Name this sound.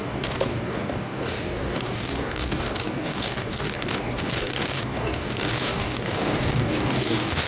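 paper wrapper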